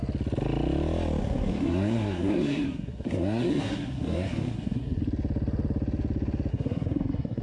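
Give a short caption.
Yamaha dirt bike engine revving up and down as it is ridden, its pitch rising and falling again and again.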